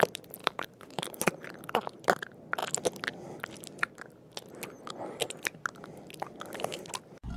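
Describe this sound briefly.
An animal feeding.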